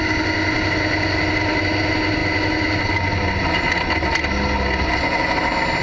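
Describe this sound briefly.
Race car engine heard from inside the cockpit under hard acceleration, climbing in pitch and shifting up a gear.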